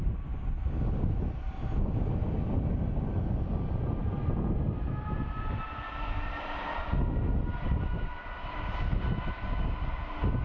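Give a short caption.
Train passing at the station.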